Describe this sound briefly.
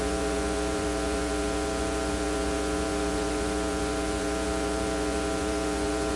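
Steady electrical mains hum with an even hiss beneath it, unchanging and with no other sound.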